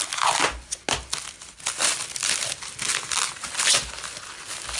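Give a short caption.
Clear plastic wrapping crinkling and tearing as it is pulled off a block of bundled banknotes, in irregular crackling bursts.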